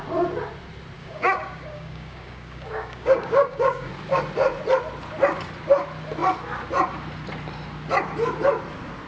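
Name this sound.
dog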